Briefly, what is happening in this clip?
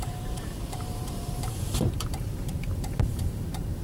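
Car driving downhill, heard from inside the cabin: a steady low road-and-engine rumble.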